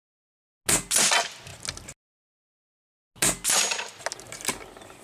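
Steel knockdown target struck by an air rifle pellet and knocked down, with sharp metallic impacts and clinks in two bursts, about a second in and again about two and a half seconds later, each ringing out briefly.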